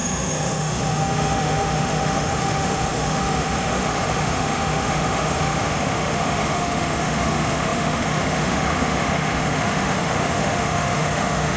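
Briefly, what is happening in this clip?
A small engine running steadily at an even level.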